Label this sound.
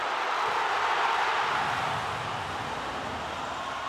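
arena crowd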